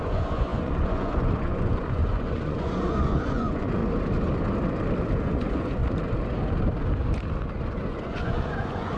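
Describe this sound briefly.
Sur-Ron electric dirt bike being ridden: the motor's whine rises and falls with the throttle again and again over a heavy, uneven rumble.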